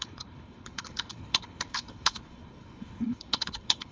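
Computer keyboard keys being typed in short irregular bursts of clicks, entering a subtraction into a calculator emulator.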